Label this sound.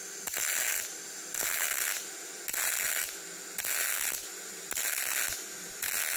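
welding arc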